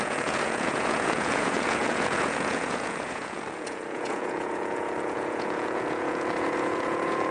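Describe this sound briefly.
Onboard sound of a 390 cc four-stroke kart engine running at speed, a dense rough roar with no clear note.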